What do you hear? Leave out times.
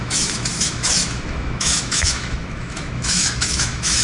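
Aerosol spray paint can hissing in many short bursts with brief gaps between them, over a low steady hum.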